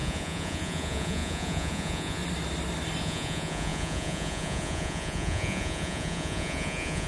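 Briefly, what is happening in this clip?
Steady mechanical background hum and rumble of a workshop.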